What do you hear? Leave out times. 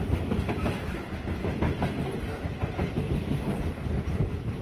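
Freight train of covered hopper wagons rolling past close by.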